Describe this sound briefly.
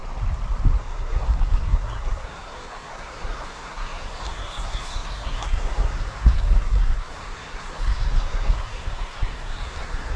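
Stream water running steadily over a riffle, with irregular low rumbles on the microphone.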